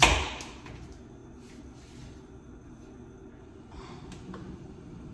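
A single sharp bang, something hard striking a hard surface, with a short ringing decay about a quarter second in; faint small knocks follow near the end.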